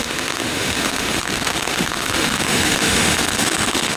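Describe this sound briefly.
Steady rain falling, with dense fine drop ticks close to the microphone. An electric passenger train, hauled by an FS E.402 locomotive, approaches slowly and faintly underneath.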